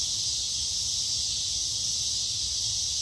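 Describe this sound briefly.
Loud chorus of summer insects, one steady high-pitched buzz that does not change, with a low rumble underneath.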